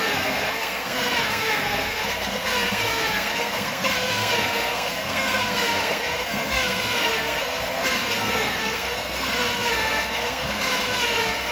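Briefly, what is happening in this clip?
Star roller's electric motor and turning plastic drum running steadily with a whine that wavers up and down in pitch in a regular rhythm, rice hulls tumbling inside.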